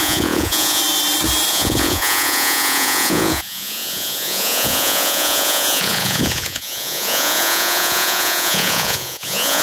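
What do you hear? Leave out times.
Electric drill driving screws into steel hinges on plywood.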